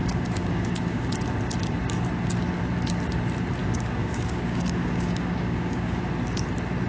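Tiny puppy lapping and licking soft food from a plate: irregular small wet clicks throughout, over a steady low hum.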